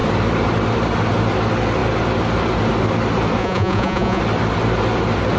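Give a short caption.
Yellow floor drum fan running, a steady rushing hum that holds even.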